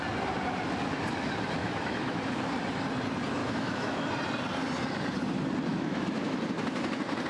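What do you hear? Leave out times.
Approaching BNSF double-stack intermodal train with GE diesel locomotives running under a steady engine drone.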